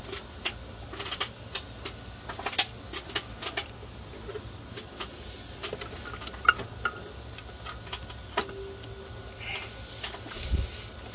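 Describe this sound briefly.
Scattered metallic clinks and knocks, a few ringing briefly, with several louder knocks, as a Duramax cylinder head is handled and set down over ARP head studs onto the head gasket. A steady low rumble runs underneath.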